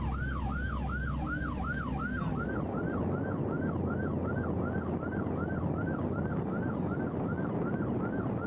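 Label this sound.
siren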